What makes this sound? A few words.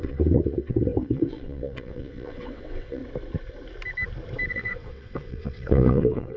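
scuba bubbles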